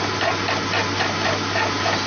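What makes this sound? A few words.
oil burner nozzle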